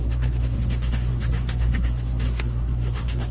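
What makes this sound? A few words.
cloth rubbing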